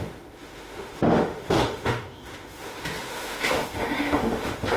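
A folded portable travel cot being handled in its fabric carry bag: two loud knocks of the frame a little after a second in, then lighter fabric rustling and small clicks.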